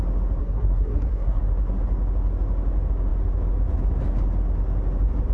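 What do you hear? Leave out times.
Inside a semi-truck's cab cruising at highway speed: a steady low rumble of engine and road noise, with a faint even hum of engine tones above it.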